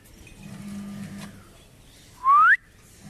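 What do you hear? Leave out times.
A person whistling to call back a pet parakeet.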